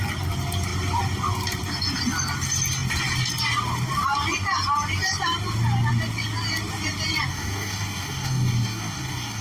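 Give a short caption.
Cabin sound of a moving New Flyer XN40 bus: the low drone of its Cummins Westport L9N natural-gas engine and Allison transmission, rising and falling in pitch with speed, with passengers' voices in the background.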